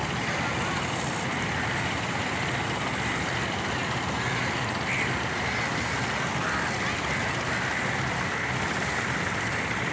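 Steady outdoor background noise: an even low rumble under a hiss, with a few faint short high sounds in the middle.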